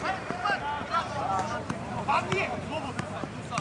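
Scattered shouts from players and onlookers across an open football pitch, several voices calling at once, with a couple of sharp knocks in the second half.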